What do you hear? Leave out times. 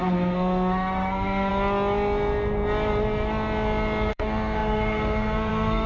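Mazda Miata race car's four-cylinder engine heard from inside the stripped cockpit under hard acceleration. Its pitch climbs in long rises broken by sudden drops at each gear change.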